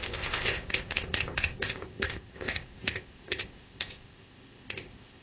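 A rapid run of mechanical clicks that slows steadily, the gaps growing until a last click about four and a half seconds in. A faint hum sits under the fast clicks at the start.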